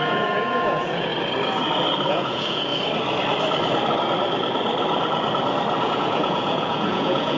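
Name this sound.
model train horn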